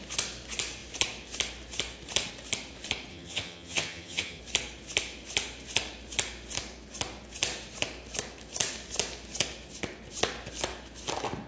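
A tarot deck being shuffled by hand: a steady run of crisp card slaps, two or three a second, stopping just before the end.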